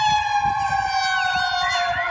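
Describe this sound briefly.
Fire engine siren wailing as the truck responds to a call. Its pitch climbs, dips, climbs to a held high tone.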